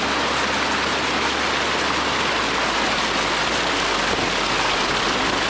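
Fast, shallow river rapids rushing over rocks, a loud steady wash of water.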